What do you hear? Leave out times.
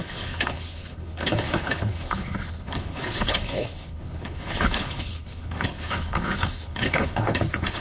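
Sewer inspection camera's push cable being fed down the drain line, with irregular clicks and rattles over a steady low hum.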